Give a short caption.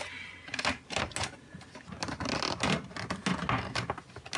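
Wooden coloured pencils and plastic pencil trays being handled in a metal tin: a run of irregular light clicks and clatter.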